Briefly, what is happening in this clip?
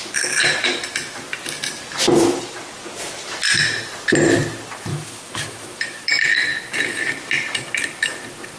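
Steel parts of a lathe top slide being handled and worked apart on a tabletop: irregular metal clinks, taps and a scrape.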